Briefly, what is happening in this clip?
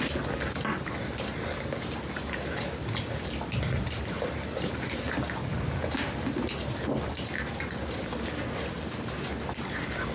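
Two people eating close to the microphone: chewing and biting on pizza and ice cream, with irregular wet mouth clicks and smacks.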